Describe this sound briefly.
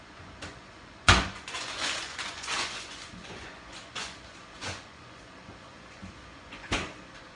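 Stainless steel skillet knocking and rattling against a gas stove's metal grate as it is lifted, tilted to swirl the oil and set back down. The knocks come singly and in short clusters, a few with a brief metallic ring.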